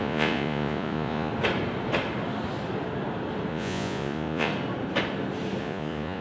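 Passenger train rolling slowly past a station platform with a steady rumble. Its wheels click over a rail joint in pairs about half a second apart, one bogie's two axles after the other, repeating every two to three seconds. There is a brief hiss about three and a half seconds in.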